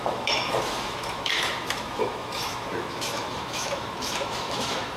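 Scattered metallic clicks and clinks at uneven intervals from work on a motorcycle's handlebar riser clamp as the bar is set in place.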